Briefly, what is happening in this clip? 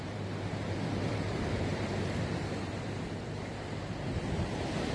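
Wind blowing across the microphone over a steady wash of sea waves at a harbour breakwater.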